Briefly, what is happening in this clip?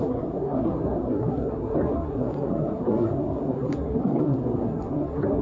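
Running noise inside a Kintetsu 'Blue Symphony' limited express carriage at speed: a steady low rumble of wheels on rails and body noise, with a few sharp clicks.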